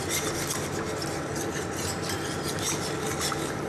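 Wire whisk scraping and clicking irregularly against a metal saucepan as milk is whisked into a butter-and-flour roux, over a steady low hum.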